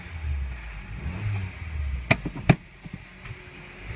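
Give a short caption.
2003 Honda Accord's 2.4-litre four-cylinder engine running in place, revved in about three short blips, its pitch dropping back after each.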